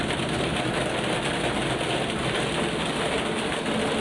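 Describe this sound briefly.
Steady thunderstorm rain pouring down, an even hiss of drops that holds level without a break.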